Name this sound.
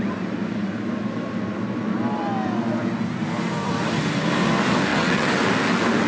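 motocross bikes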